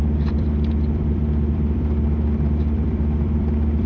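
Idling truck engine: a steady low hum that holds unchanged throughout, with a faint click about half a second in.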